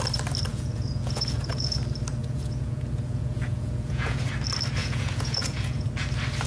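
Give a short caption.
A kitten's paws and claws scrabbling and scratching on a woven basket as it chases its own tail, with scattered light taps and rustles, over a steady low hum.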